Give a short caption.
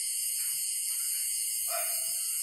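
Night ambience of a steady, high insect chorus.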